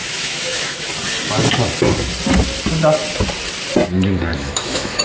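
Seasoned eel frying in a pan, a steady sizzle with a few utensil clicks. The sizzle cuts off after a sharp click about three and a half seconds in.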